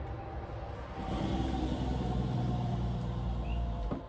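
A road vehicle driving past, its engine rumble and tyre noise swelling about a second in and easing off slightly near the end.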